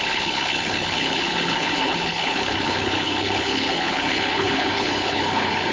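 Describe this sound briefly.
Corded jigsaw running steadily as its blade cuts through a sheet of marine plywood.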